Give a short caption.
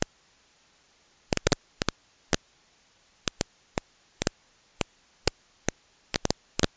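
Sharp clicks and pops at irregular intervals, sometimes in quick clusters, over a faint steady hiss. This is the crackle of a noisy old recording, with no other sound in it.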